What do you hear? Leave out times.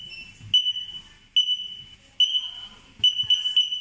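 Reversing-radar (ultrasonic parking sensor) warning buzzer on a truck backup camera system, giving high-pitched beeps as an obstacle is sensed.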